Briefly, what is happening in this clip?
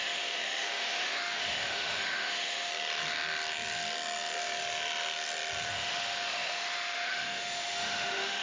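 Electric sheep-shearing handpiece running with a steady whine as its cutter combs through a Merino fleece.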